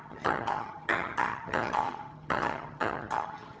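Table tennis rally: the ball ticking back and forth off the paddles and the table in a quick, steady run of about three hits a second, some with a short ringing ping.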